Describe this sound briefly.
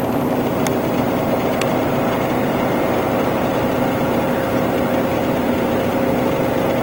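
Steady drone of an engine running at a constant speed.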